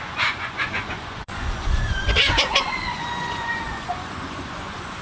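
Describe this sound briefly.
Flock of Hmong black-meat chickens clucking and calling.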